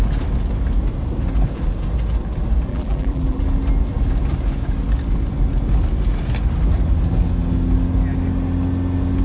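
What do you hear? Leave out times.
Inside a moving car's cabin: steady low rumble of engine and road noise while driving.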